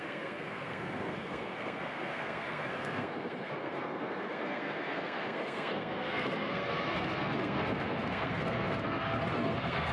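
Boeing 787's jet engines running at taxi power as the airliner rolls past, growing steadily louder. A faint whine comes in about halfway through, and a low rumble builds near the end.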